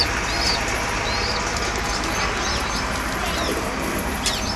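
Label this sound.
pigeon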